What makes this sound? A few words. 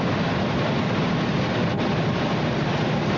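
ship engine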